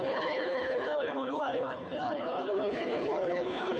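Chatter of many people talking at once, several voices overlapping, steady throughout.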